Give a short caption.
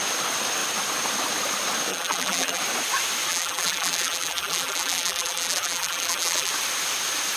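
Small rocky stream cascading over boulders: a steady rush and babble of flowing water.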